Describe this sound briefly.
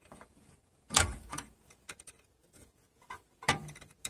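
A screwdriver working the toothed star-wheel adjuster of a Mercedes Sprinter's drum-type parking brake through a hole in the disc: irregular metallic clicks and ticks as the teeth are pushed round, with a few louder knocks. The adjuster is spreading the worn brake shoes out toward the drum.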